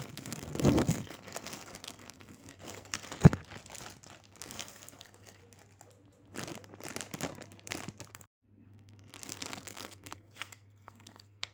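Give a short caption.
Clear plastic shrink-wrap crinkling as it is handled and peeled off a stretched cotton canvas, in several stretches broken by short silences, with a few sharp clicks.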